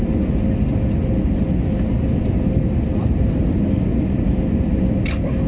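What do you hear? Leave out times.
Airbus A320 cabin noise on final approach.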